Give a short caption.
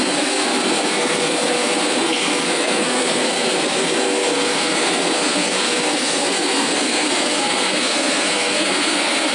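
Steady, loud machine noise from a running CPP cast film extrusion line, a constant hiss with a faint steady hum underneath.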